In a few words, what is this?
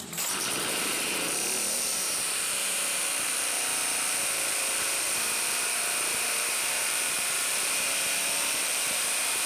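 lawnmower engine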